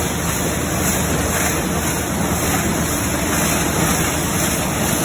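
Steady background noise of factory machinery running, an even, unbroken din with no distinct strokes or rhythm.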